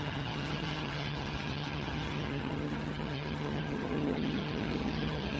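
Airbus A330 airliner taxiing, its jet engines making a steady rumble and hiss.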